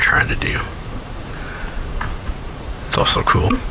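Speech: soft Japanese dialogue from the anime episode, a short phrase near the start and another near the end.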